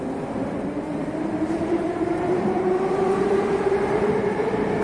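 Metro train's traction motors whining as it pulls out of the station, the pitch rising steadily as it accelerates, over the rumble of the wheels.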